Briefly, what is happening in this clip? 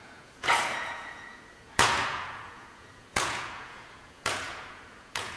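A basketball bouncing loose on a gym floor, about a dozen bounces that come quicker and weaker as it settles, each echoing in the large hall.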